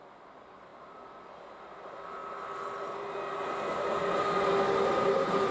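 Electric locomotive hauling a passenger train, approaching and passing close by. It grows steadily louder over the first four seconds, with a steady whine over the rumble of the wheels.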